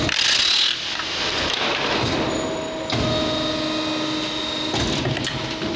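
A pallet dismantling machine's steel hooks tearing the boards off a wooden pallet: a loud cracking burst near the start, then scattered cracks and knocks of splitting wood and pulled nails. The machine hums steadily from about halfway.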